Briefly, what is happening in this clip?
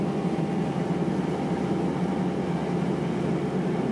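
Motorboat engine running steadily at speed while towing a rider, with the wake rushing behind the boat and a faint steady whine over the drone.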